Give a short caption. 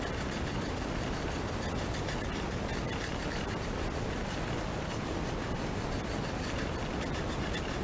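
Pencil shading on paper: quick back-and-forth strokes scratching and rubbing steadily.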